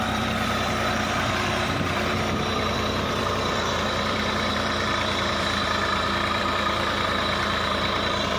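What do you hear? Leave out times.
Massey Ferguson 240 tractor's three-cylinder diesel engine running steadily while it pulls a disc ridger through the soil.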